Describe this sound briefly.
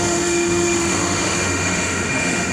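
Amtrak passenger cars rolling past over a road crossing.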